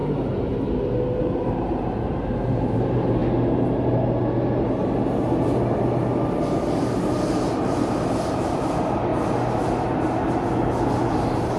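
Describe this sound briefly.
SMRT C751B metro train (Kawasaki / Nippon Sharyo electric train) pulling away from a station and gathering speed, heard from inside the car.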